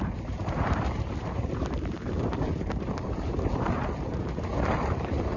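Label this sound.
wind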